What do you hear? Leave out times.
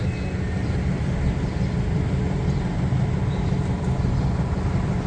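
Steady low vehicle rumble with no clear changes.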